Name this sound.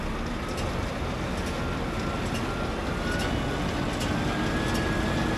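tractor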